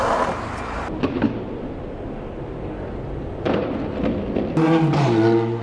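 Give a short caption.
Skateboard wheels rolling over a concrete sidewalk in a steady rough rumble, broken by sharp clacks of the board popping and landing.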